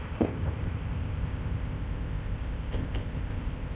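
Steady low hum and hiss of a meeting room's background noise during a pause in talk, with one short knock about half a second in.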